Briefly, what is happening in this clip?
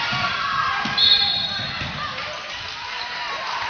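A basketball being dribbled on a hardwood gym floor, with sneaker squeaks and spectator voices echoing in the hall.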